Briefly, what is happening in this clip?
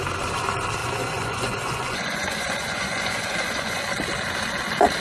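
Steady hiss of a gas hob burner under a stainless steel pot of simmering vegetables.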